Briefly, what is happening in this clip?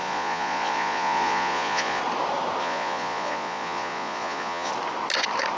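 Steady rushing noise of a camera moving down a street, wind and road noise on the microphone.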